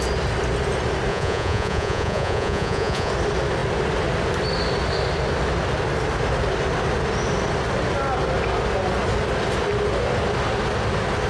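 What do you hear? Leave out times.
Steady city street ambience: a low rumble of traffic with indistinct distant voices and a few faint high chirps.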